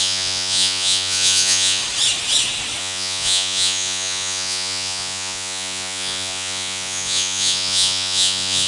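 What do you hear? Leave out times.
Forest birds chirping and calling over and over, many short high notes overlapping.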